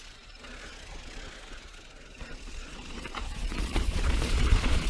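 Mountain bike riding down a dirt singletrack trail: tyre and trail noise with clicks and rattles from the bike, under a low rumble. It is quieter for the first few seconds, then grows steadily louder from about three seconds in as the bike picks up speed.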